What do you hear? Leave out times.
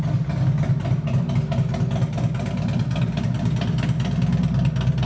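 Harley-Davidson Road Glide Special's fuel-injected Twin Cam 103 V-twin idling steadily through a Vance & Hines X-pipe and slip-on mufflers, pretty loud.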